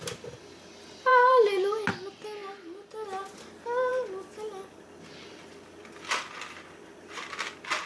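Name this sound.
child voice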